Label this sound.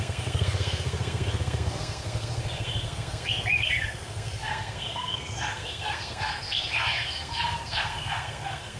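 bulbul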